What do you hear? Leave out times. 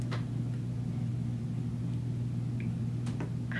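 Steady low background hum, with a couple of faint clicks as a plastic cream-jar lid is unscrewed and lifted off.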